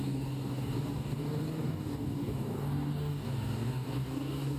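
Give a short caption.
A quadcopter's electric motors and propellers hum steadily and loudly, heard up close from a camera on the frame.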